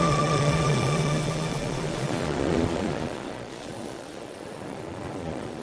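The last chord of a classical guitar rings out and fades, its low note dying away about two seconds in. A soft hiss is left that keeps fading.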